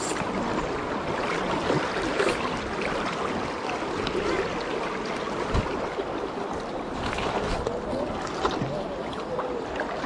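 Fast-flowing river water rushing steadily, with indistinct voices of nearby anglers in the background and a brief knock about five and a half seconds in.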